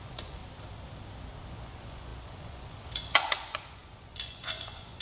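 Ratchet and socket working steel exhaust header flange nuts: a quick run of metal clicks and clinks about two and a half seconds in, and a few more a second later.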